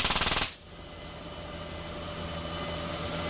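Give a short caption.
Two long bursts of fire from an M3M 12.7 mm heavy machine gun.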